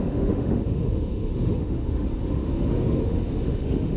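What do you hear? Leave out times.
Suzuki DR-Z400SM supermoto's single-cylinder engine running at road speed, mixed with steady wind rush on the helmet-mounted microphone.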